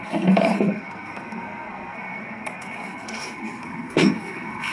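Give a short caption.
Plastic Polk Audio speaker cabinets being handled and set down on a countertop.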